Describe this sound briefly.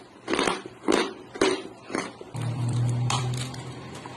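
A lump of white Turkestan clay being bitten and chewed.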